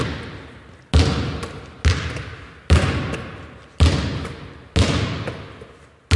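A basketball bounced on a hard floor at an unhurried dribble, seven bounces about a second apart, each with a long, echoing decay.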